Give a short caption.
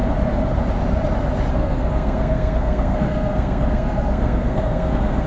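V65 diesel locomotive's engine running as it shunts at low speed, a steady high whine held over its rumble.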